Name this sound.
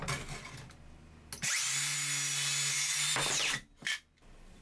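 power tool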